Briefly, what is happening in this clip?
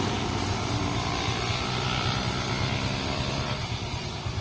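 Engines of a line of motorcycles and a vehicle passing along a road one after another.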